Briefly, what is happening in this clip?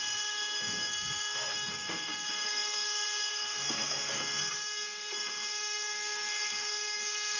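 Electric log splitter's motor and hydraulic pump running with a steady, high drill-like whine.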